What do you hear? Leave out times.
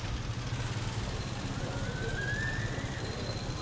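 Street traffic: a steady low engine rumble.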